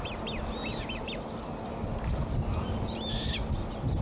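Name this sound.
birds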